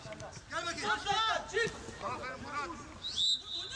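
Men's voices calling out on a football pitch, then near the end a short, high referee's whistle blast, the loudest sound here, as a player goes down.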